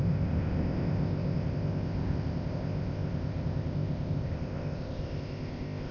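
Single-engine light aircraft's piston engine and propeller running at a steady high power, a constant drone heard from inside the cabin as the plane runs over a grass airstrip.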